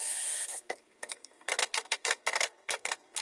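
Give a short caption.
Ryobi cordless drill boring pocket holes into a wooden board through a Kreg K4 pocket-hole jig.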